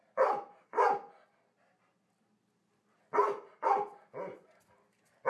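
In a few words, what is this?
dog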